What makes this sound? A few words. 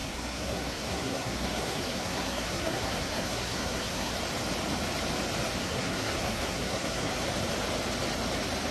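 flood water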